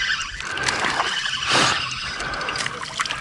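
Water splashing and trickling as a small hooked bass is reeled in and thrashes at the surface, with a few brief splashes, the clearest just under two seconds in.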